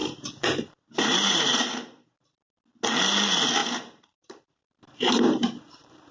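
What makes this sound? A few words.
mixer grinder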